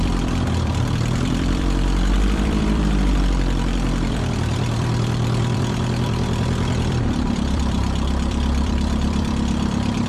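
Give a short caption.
Engine of an RLU-1 Breezy homebuilt pusher airplane running at taxi power.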